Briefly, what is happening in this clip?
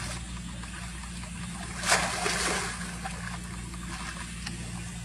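Shallow water splashing and sloshing as a woven basket fish trap is pushed down into it.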